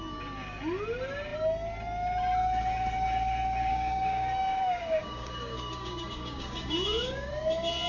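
Fire truck siren wailing: a long held high note that slides down and climbs back up, about every six seconds, heard from inside a fire truck's cab.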